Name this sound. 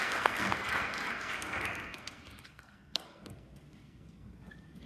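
applause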